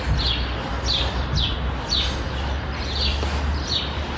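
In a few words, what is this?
bird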